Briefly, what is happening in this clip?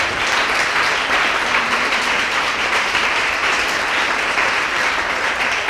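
Audience applauding.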